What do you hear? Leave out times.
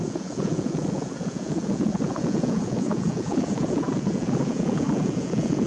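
Wind buffeting the camera's microphone: a loud, uneven rushing noise with no breaks.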